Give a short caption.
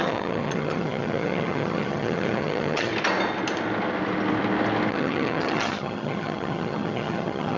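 Old workshop machine running steadily.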